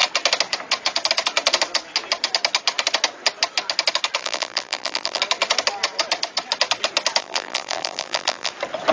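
Ratchet pawl clicking rapidly and evenly as the heavy weight of a drop-hammer coin press is hoisted, stopping shortly before the end.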